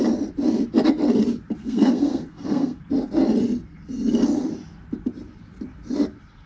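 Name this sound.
pencil on wood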